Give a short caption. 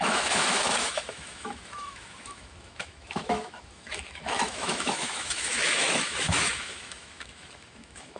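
Oil palm fronds rustling and crashing down during harvesting.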